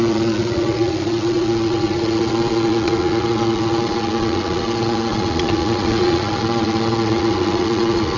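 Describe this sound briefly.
Hydraulic power unit of a scrap metal baler running steadily with no load: the electric motor and hydraulic pump give a constant hum with several steady tones, and nothing changes.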